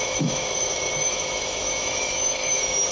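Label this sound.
doorbell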